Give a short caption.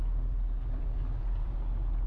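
Street ambience recorded from a bicycle riding through the city.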